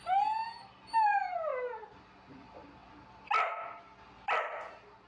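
A dog whining twice in long calls that rise and then fall in pitch, then barking three times about a second apart, impatient for its dinner.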